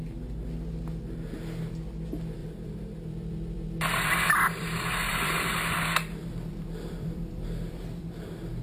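Steady low hum, with a burst of police radio static about three and a half seconds in that lasts about two seconds and cuts off suddenly.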